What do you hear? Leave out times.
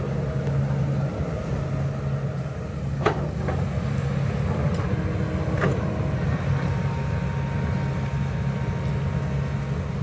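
Kobelco excavator's diesel engine running steadily under work.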